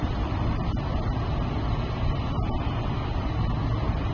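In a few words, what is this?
traffic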